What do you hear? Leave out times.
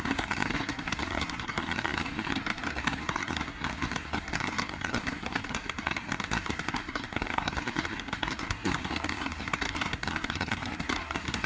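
Fireworks finale.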